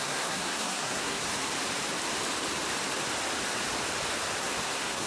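Shallow mountain stream rushing over rocks in small cascades, a steady, even rush of water.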